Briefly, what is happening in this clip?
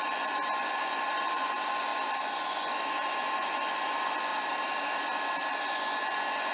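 Lathe running steadily at full speed while a turning tool cuts down an Alumilite resin pen blank, a constant whine over a hiss.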